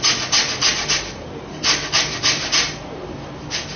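Lemon peel grated on a metal box grater: quick scraping strokes, about three a second, in short runs broken by brief pauses.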